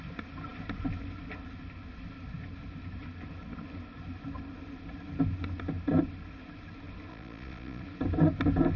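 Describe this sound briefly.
Bow wave rushing and splashing along the hull of a sailing yacht heeled hard under sail, with wind on the microphone.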